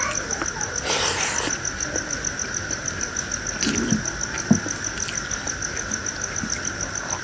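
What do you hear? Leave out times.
Crickets chirping in a steady, fast-pulsing trill, with a few faint clicks from eating by hand.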